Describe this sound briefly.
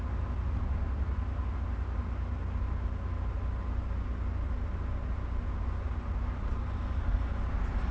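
Steady low rumble with an even hiss over it and a faint steady tone: constant room background noise.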